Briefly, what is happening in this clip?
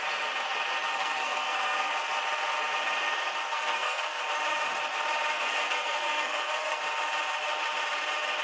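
Boat winch running steadily, paying out its steel cable as a boat is lowered down a ramp.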